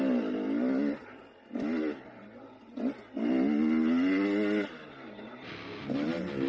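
Dirt bike engine revving on the trail, its pitch rising and falling with the throttle and easing off for moments several times.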